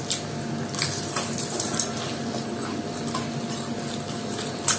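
People chewing fried cauliflower pakoras: scattered small wet mouth clicks and smacks over a steady background hum.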